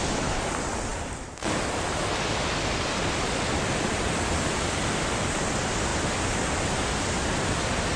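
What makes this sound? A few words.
stream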